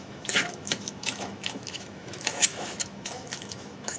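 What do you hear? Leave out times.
A fork mashing boiled potatoes, tomatoes and eggplant in a stainless steel bowl: irregular light clicks and scrapes of the metal fork against the bowl.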